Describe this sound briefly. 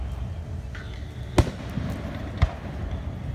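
Aerial fireworks shells bursting.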